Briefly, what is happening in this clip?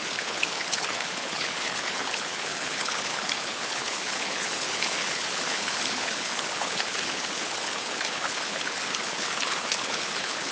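Steady rain falling on forest leaves: an even hiss with many scattered sharper ticks of individual drops.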